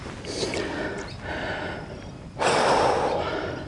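A man's breathing: a couple of short breathy puffs, then a heavier sigh about two and a half seconds in that trails off.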